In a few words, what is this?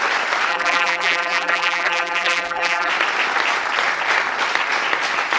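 applause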